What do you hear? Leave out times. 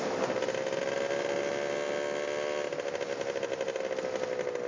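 A vehicle engine running while driving along the road, with a steady note.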